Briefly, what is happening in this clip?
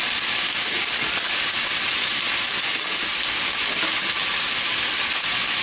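Red onion, chickpeas and potato pieces sizzling steadily in olive oil in a wok over a high gas flame, with a few brief louder crackles.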